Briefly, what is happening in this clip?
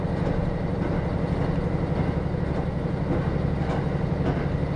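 Diesel railcar running along the line, heard from inside the passenger cabin: a steady engine drone mixed with wheel and rail noise.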